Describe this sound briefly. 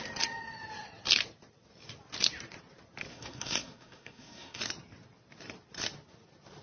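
Snakehead fish being rubbed in ash and scraped against a boti blade.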